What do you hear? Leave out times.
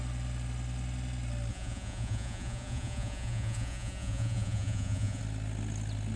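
Komatsu PC35 mini excavator's diesel engine running steadily, a constant low hum.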